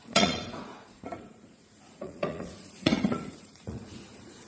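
A white ceramic plate knocking and clinking against a frying pan on a gas hob as it is set on top of the pan, about seven irregular knocks with a short ring after each.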